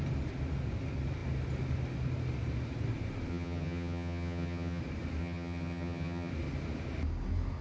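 City bus running in slow traffic, heard from inside the passenger cabin: a steady low engine rumble mixed with road noise. The lowest rumble grows stronger about seven seconds in.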